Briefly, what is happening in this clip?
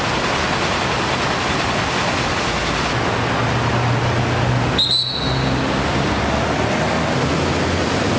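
Steady road traffic noise, a dense hiss with the low drone of vehicle engines passing on the road beneath an elevated expressway.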